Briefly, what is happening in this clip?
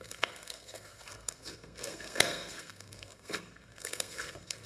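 Hands squeezing, pressing and stretching a large glossy slime studded with small foam beads: a dense run of sticky clicks, pops and crackles, with a few louder snaps among them.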